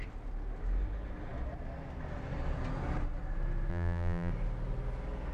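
A 2000 International Blue Bird school bus's engine pulling steadily under way, heard from inside the driver's cab. A little past halfway the engine sound breaks and picks up again as a gear is changed on the six-speed Spicer manual.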